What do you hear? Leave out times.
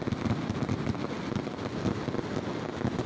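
A fireworks display going off without pause: rapid bangs from aerial shells bursting over a dense crackle.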